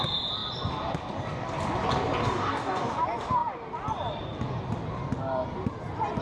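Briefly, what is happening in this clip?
Basketball game sounds in a reverberant gym: a ball bouncing on the hardwood floor amid the steady overlapping chatter and calls of players and spectators, with several brief high squeaks scattered through it.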